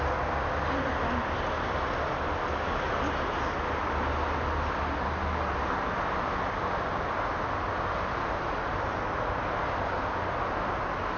Landstraße, Vienna, Austria - Street
EM 172 Binaural
Wien, Austria, 21 January 2017, ~17:00